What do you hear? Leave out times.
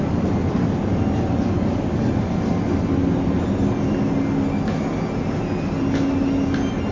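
Steady low drone and rumble of a car ferry's engines under way, heard inside the passenger deck.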